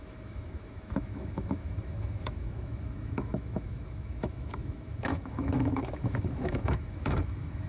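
Honda Odyssey's plastic engine cover being pried at and pulled loose by hand. It gives a string of short clicks and knocks, with the loudest two about five and seven seconds in as the cover comes free.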